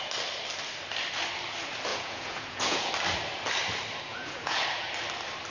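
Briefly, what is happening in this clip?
Inline hockey warm-up: repeated sharp cracks of sticks hitting the puck and of pucks striking the boards and goal, scattered irregularly throughout, with players' voices in between.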